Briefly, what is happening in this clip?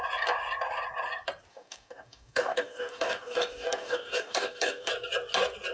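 A metal teaspoon stirring gelatine powder into hot water in a small glass bowl, dissolving it: rapid clinks of the spoon against the glass, each leaving a ringing tone.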